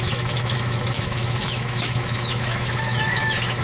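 Hot dogs frying in hot oil in a metal wok: a steady sizzle full of small crackles and pops, over a low steady hum.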